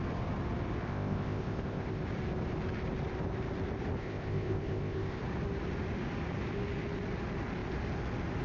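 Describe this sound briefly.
Kawasaki Ninja ZX-10R's inline-four engine running at steady high speed under heavy wind rush.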